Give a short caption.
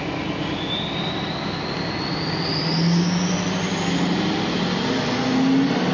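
Diesel GMC Sierra pickup pulling a weight-transfer sled. The engine works under heavy load, growing louder and slowly rising in pitch.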